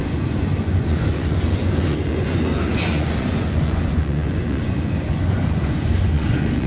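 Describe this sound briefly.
Double-stack intermodal freight cars rolling past close by: a steady, loud rumble of steel wheels on the rails, with some clickety-clack.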